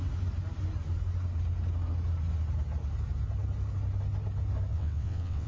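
Vehicle engine running steadily with a deep, even hum, heard from on board a shuttle vehicle moving along a concrete road.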